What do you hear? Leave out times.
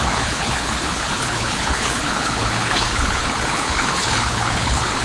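Steady outdoor background hiss.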